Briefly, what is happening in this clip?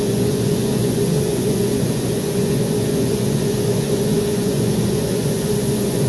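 Steady low hum of a spray-booth fan with the high hiss of compressed air from a gravity-feed spray gun spraying finish onto a guitar body.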